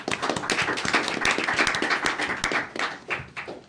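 Audience applauding: many hands clapping in an irregular patter that thins out and fades toward the end.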